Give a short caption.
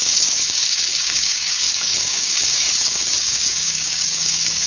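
Whole boiled eggs frying in hot oil in a non-stick pan: a steady, bright sizzle.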